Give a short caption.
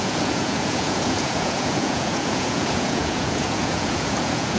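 Fast-flowing river rushing over rocks: a steady rush of white water.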